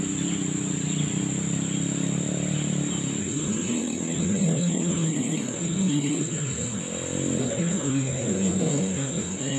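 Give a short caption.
Steady high-pitched drone of insects, with an uneven lower sound underneath.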